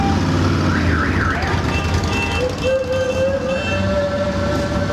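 Cruiser motorcycles rumbling at low speed in a slow procession, with horns sounding over the engines: a wavering tone about a second in, then a long steady horn blast from about halfway through.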